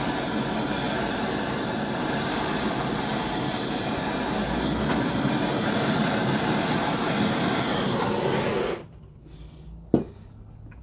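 Handheld heat gun running, a steady blowing noise with a faint motor whine, played over wet acrylic pour paint; it cuts off suddenly about eight and a half seconds in, and a single sharp click follows a second later.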